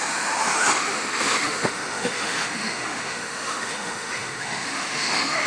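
Electric 1/8-scale RC buggies running on a loose dirt track: the high whine of their electric motors over the hiss of tyres on dirt, with a few sharp knocks from the cars.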